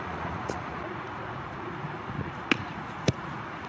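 Steady outdoor background noise with wind on the microphone, broken by two sharp knocks about half a second apart in the second half.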